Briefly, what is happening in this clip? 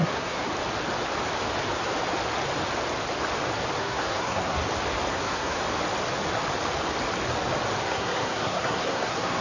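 Mountain stream rushing steadily, an even wash of water noise.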